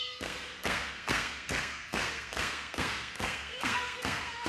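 A steady rhythm of sharp thumps, about two and a half a second, with a short echo from the hall after each.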